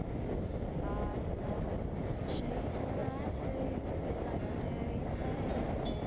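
Heavy wind rush over a helmet-mounted camera at highway speed, with the Royal Enfield Continental GT's single-cylinder engine running steadily underneath.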